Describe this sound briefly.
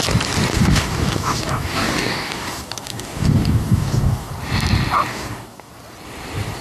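Crackling and rustling handling noise close to the microphone.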